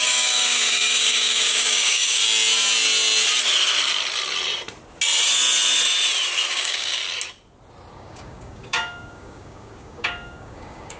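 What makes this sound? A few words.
angle grinder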